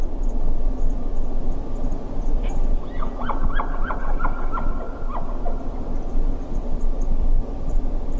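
Distant elk calling: a quick run of about eight short, pitched calls in the middle, over a steady low rumbling hiss.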